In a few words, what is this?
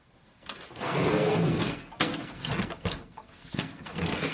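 handling noise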